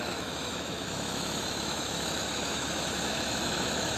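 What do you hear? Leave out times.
John Deere 5405 tractor's diesel engine running under load while its rotavator churns through a flooded paddy field, a steady mix of engine note and splashing, chopping mud.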